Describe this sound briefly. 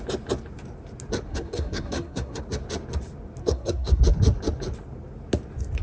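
A coin scratching the latex coating off a scratch-off lottery ticket.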